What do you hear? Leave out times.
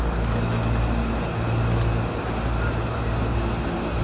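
Hankyu electric train running, heard from the driver's cab: a steady low rumble and hum of wheels and motors.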